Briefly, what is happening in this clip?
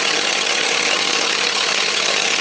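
Garden tractor's engine running hard under load as it pulls a weight-transfer sled along a dirt pulling track, a steady, loud drone.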